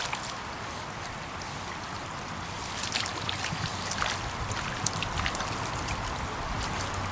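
Flowing river water with wind rumbling on the microphone. A run of small, sharp splashes from about two and a half to five seconds in, from a hooked trout thrashing at the surface.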